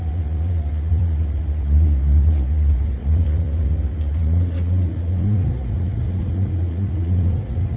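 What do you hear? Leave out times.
Car engine heard from inside the cabin, a steady low drone whose pitch shifts up and down as the car works through deep snow.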